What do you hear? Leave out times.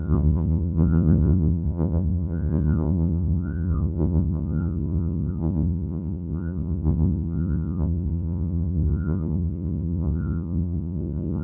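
Running sound inside a State Railway of Thailand sleeper express car: a steady low rumble of wheels on track with scattered knocks.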